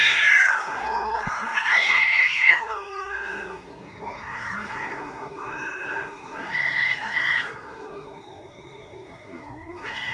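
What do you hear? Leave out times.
Two tabby cats caterwauling at each other in an angry standoff: long, wavering yowls that rise and fall in pitch and overlap, swelling louder several times. This is the threat yowling of a face-off between cats.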